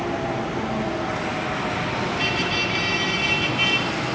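Distant road traffic, with a vehicle horn sounding for about a second and a half in the middle.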